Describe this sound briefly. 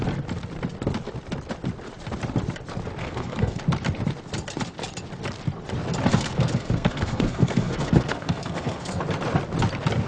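A horse walking, its hooves clopping, among a steady clatter of many small knocks on a rough track.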